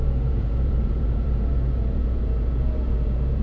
Yuanlin City, Changhua County - In a railway carriage
In a railway carriage, from Yuanlin Station to Yongjing Station
12 May 2016, 14:13